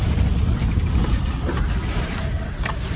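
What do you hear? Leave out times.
Car rolling slowly over a cobblestone street, heard from inside the cabin: a steady low rumble of engine and tyres, with a few light knocks and rattles from the bumpy stones.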